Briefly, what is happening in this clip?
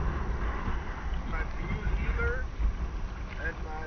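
Wind rumbling on the raft-mounted camera's microphone while paddles dip into calm river water around an inflatable raft, with faint, indistinct voices now and then.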